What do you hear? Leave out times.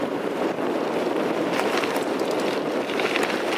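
Mountain bike rolling over a sandy, gravelly forest track, heard through a bike-mounted camera.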